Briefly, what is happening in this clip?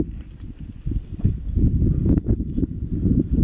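Hunting dogs growling and worrying a downed animal close to the microphone, a continuous, choppy low rumble.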